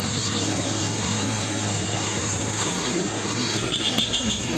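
Diesel engine of an Isuzu fuel tanker truck running steadily as the truck drives past on the road.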